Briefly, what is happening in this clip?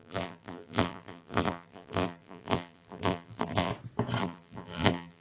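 Scissors cutting through folded layers of lycra fabric.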